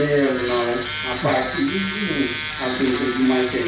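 Water-cooled rotary nail drill running steadily, its burr grinding down a thick fungal toenail, with a thin motor whine. Indistinct talking runs underneath.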